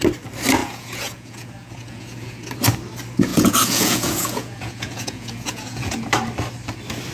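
Cardboard box being opened and handled: a few sharp knocks and taps against the cardboard, with a short stretch of scraping as the flaps rub about three and a half seconds in.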